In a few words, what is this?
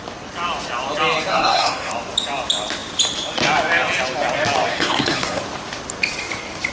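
football game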